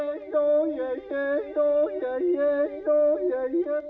hoscheid, sound object, wald telefon
Also to be found on the Hoscheid Klangwanderweg - sentier sonore, is this sound object by Michael Bradke entitled Wald Telefon.
Its a plastic tube construction in between the trees, that can be called in. Here recording no. 01 - a Yodel ;-)
Hoscheid, Klangobjekt, Waldtelefon
Dieses Klangobjekt von Michael Bradke mit dem Titel Waldtelefon ist auf dem Klangwanderweg von Hoscheid. Es ist eine Röhrenkonstruktion zwischen den Bäumen, in die man hineinrufen kann. Hier ist die Aufnahme Nr. 1: ein Jodeln.
Mehr Informationen über den Klangwanderweg von Hoscheid finden Sie unter:
Hoscheid, élément sonore, téléphone sylvestre
Cet objet acoustique de Michael Bradke intitulé le Téléphone Sylvestre, peut aussi être rencontré sur le Sentier Sonore de Hoscheid. Il s’agit d’une construction en tube de plastique entre les arbres qui permet de s’envoyer des messages. Voici l’enregistrement n°1 – un jodel ;-)
Informations supplémentaires sur le Sentier Sonore de Hoscheid disponibles ici :
Hoscheid, Luxembourg